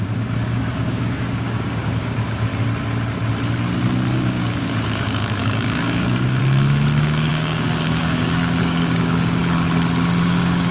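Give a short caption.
Farmall 350 tractor engine pulling a weight-transfer sled at full load.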